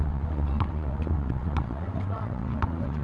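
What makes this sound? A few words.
basketball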